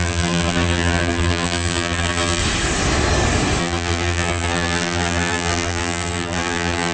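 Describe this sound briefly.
Jet airliner engine noise.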